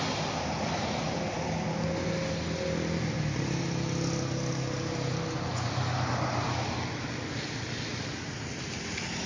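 Road traffic on a multi-lane road: cars passing with engine and tyre noise, an engine hum strongest in the middle, and a motorcycle passing close near the end.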